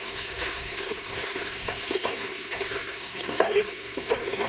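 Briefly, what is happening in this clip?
Onion, tomato and spice masala frying in a clay pot and sizzling, while a wooden spoon stirs and scrapes through it. This is the bhuna stage of making kadhi.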